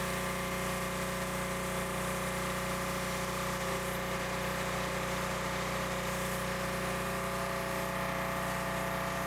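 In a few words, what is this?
pressure washer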